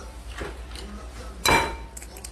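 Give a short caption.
Quail eggs being cracked against a glass measuring jug.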